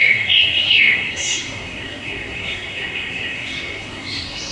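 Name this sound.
bird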